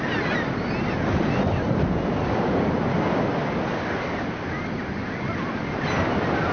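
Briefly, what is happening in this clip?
Ocean surf.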